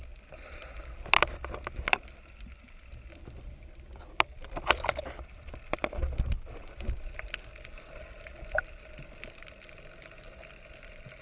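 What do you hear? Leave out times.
Muffled underwater sound picked up by an action camera in its waterproof housing: a low rumble of water moving around the case.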